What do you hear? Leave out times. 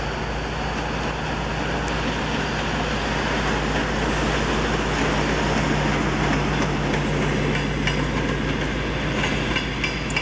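TEP60 passenger diesel locomotive passing.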